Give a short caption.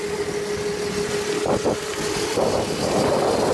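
Small electric ride-on vehicle running at speed on pavement: a steady, slightly wavering motor whine over tyre and wind noise.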